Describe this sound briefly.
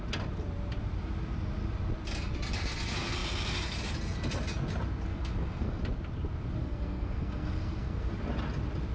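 Komatsu PC220LC hydraulic excavator working: the diesel engine runs steadily while the hydraulic whine rises and falls as the boom and bucket move.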